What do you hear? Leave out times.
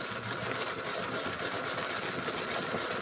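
Vintage PeDe (Peter Dienes) manual conical burr coffee grinder being hand-cranked, its burrs crunching coffee beans at the finest setting in a steady, dense grinding noise.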